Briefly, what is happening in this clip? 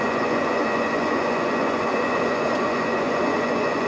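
Steady machine hum and hiss with several fixed tones held at one level throughout, without change.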